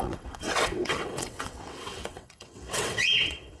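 Light rustling and rubbing of a chipboard sheet being handled in a cardboard box, then about three seconds in a short, loud rising chirp from a bird.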